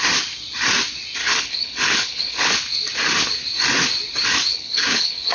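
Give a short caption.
Twig broom sweeping leaves and dirt on a path.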